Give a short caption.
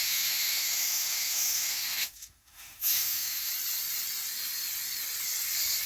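Water jet from a hose nozzle rinsing foaming coil cleaner out of a finned copper-tube coil.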